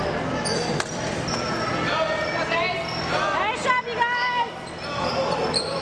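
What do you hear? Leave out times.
Basketball bouncing on a hardwood gym court amid the bustle of a game: short high squeaks from sneakers and indistinct shouts and chatter from players and spectators, echoing in a large gym.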